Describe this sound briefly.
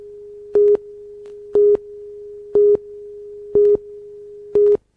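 Broadcast videotape countdown-leader tone.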